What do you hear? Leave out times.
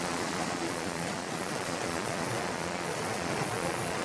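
Small waterfall cascading over boulders into a pool: a loud, steady rush of falling water.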